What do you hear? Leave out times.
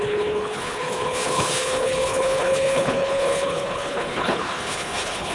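Running sound inside a Keio 5000-series electric train car: the motor whine rises slowly and steadily in pitch as the train gathers speed, over steady wheel and track noise with a few knocks from the rails.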